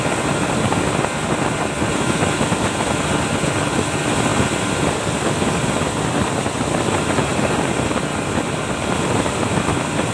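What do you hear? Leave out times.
A 40 hp outboard motor running steadily at speed, driving a heavily loaded longboat, with water rushing along the hull.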